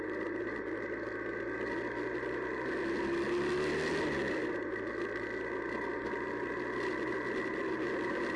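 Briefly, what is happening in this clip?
Honda CL175's small parallel-twin engine running under way.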